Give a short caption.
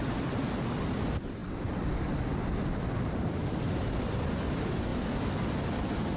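The Una river rushing over a travertine waterfall: a loud, steady rush of whitewater, broken by a few abrupt cuts.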